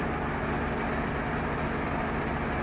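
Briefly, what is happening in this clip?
Helicopter flying around overhead.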